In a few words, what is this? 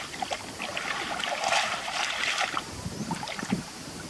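water splashing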